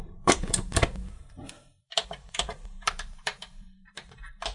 The sound of pressing buttons on an old cassette player
Casette, Click